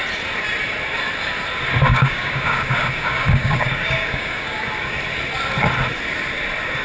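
Background chatter of spectators in a gym, with a few dull thumps: two close together about two seconds in, another a second and a half later, and a fainter one after that.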